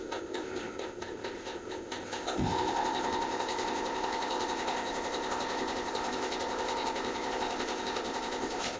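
Janome sewing machine stitching through fabric at a moderate, even pace. About two and a half seconds in it speeds up sharply and runs fast and louder for about six seconds. It stops suddenly shortly before the end.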